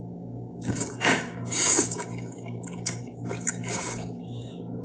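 A person slurping and eating instant noodles close to the microphone: a sharp click about a second in, then a longer slurp around two seconds, followed by short wet mouth noises.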